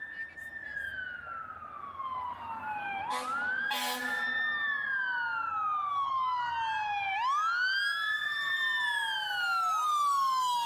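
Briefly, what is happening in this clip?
Fire apparatus sirens of Boston Engine 37 and Ladder 26 wailing, each cycle rising quickly and falling more slowly.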